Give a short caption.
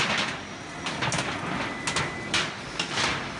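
Roll-forming machine running, its ridged steel rollers pressing coated steel sheet into corrugated roofing, with a steady mechanical noise broken by frequent irregular metallic clanks and rattles and a faint steady whine.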